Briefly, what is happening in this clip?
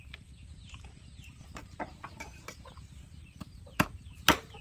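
Meat cleaver chopping a raw duck into pieces on a wooden chopping board: irregular sharp chops, some in quick runs of three or four.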